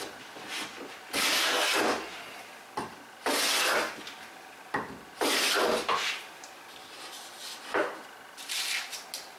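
Quangsheng No.62 low-angle jack plane cutting shavings from a board: three long planing strokes about two seconds apart and a fainter, shorter one near the end, with short knocks of the plane between strokes. The iron, as it comes from the box, is taking a thick shaving of about 3 thou or more.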